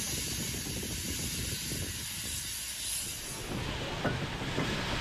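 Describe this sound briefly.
DFB HG 4/4 steam locomotive on the move: a steady hiss of escaping steam over the low rumble of its running gear.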